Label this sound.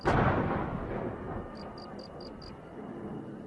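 firework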